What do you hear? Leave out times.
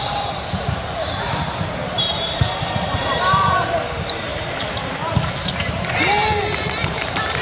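Indoor volleyball match in a large echoing hall: ball contacts and sneakers squeaking on the court over a steady mix of players' and spectators' voices and shouts.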